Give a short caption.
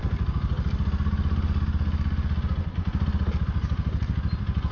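Bajaj Pulsar NS200's single-cylinder engine running steadily under way on a rough dirt road, with an even, rapid exhaust pulse.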